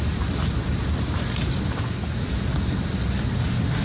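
Insects singing a steady, high-pitched drone over a low rumble of outdoor background noise, with a few faint clicks of footsteps on leaf litter and twigs.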